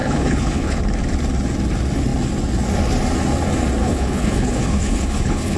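Navy helicopters flying past in formation: a steady drone of rotors and engines with a heavy low rumble.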